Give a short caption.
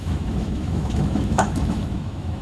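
Steady low engine and road rumble heard from inside a car driving slowly along a rough lane.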